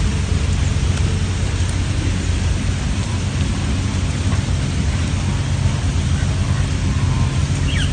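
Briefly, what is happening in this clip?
Bulbuls chirping at the nest.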